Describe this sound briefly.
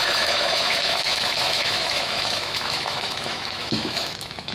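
Beaten egg sizzling on a hot oiled tawa (flat griddle). The sizzle starts loud and slowly dies down.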